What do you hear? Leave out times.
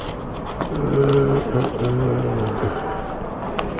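Scissors snipping through a plastic-wrapped courier parcel, with the wrapping crinkling and many small clicks throughout.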